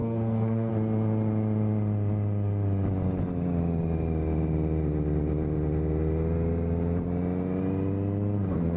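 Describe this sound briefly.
Kawasaki Z900 inline-four through a LeoVince LV10 Carbon slip-on silencer, heard close to the exhaust while riding. The engine note climbs under throttle and falls back in long sweeps, with several sudden drops in pitch at gear changes.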